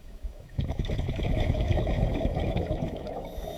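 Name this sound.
scuba bubbles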